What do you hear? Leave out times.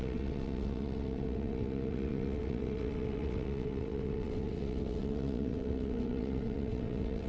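BMW S1000RR inline-four engine running at a steady highway cruise under wind rush.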